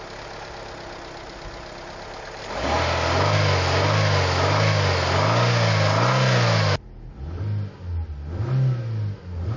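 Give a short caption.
Chevrolet E-TEC II four-cylinder petrol engine running steadily.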